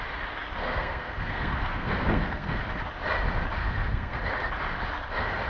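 Mountain bike rolling fast over a dry, rocky dirt trail, heard from a handlebar-mounted camera: tyres crunching over gravel and the frame and bars rattling and chattering over the bumps, with a low rumble of wind and vibration.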